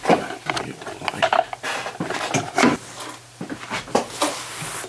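Irregular knocks, clicks and rustles of a handheld camera being gripped and moved about.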